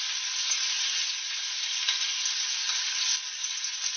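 Tiger shrimp frying in butter and garlic in a stainless steel skillet: a steady sizzling hiss with scattered small crackles.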